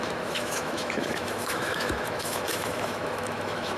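A cardboard vape-kit box being worked and torn open by hand: faint scraping and rustling of card with a few small sharp clicks.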